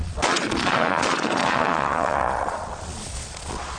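Two rifle shots fired outdoors, about half a second in and just after a second in, each report trailing off over about two seconds.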